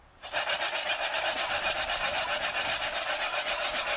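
Piñon nuts in their shells rattling and sliding in a metal pan as it is shaken back and forth over the fire, a rapid, even rasping that starts about half a second in.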